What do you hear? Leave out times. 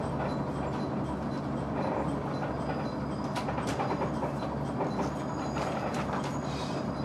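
KiHa 100 diesel railcar braking into a station and stopping, with its engine running steadily underneath.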